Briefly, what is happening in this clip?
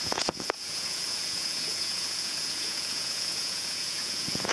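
Steady rush of running water at a koi pond.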